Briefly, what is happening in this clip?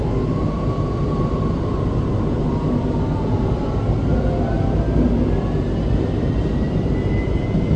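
RapidKL LRT train heard from inside the carriage: a steady running rumble with the whine of its electric traction motors rising in pitch as it gathers speed. After a cut there is a louder, deeper rumble as another train runs past alongside.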